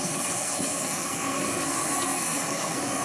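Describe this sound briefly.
Steady high-pitched drone of a cicada chorus.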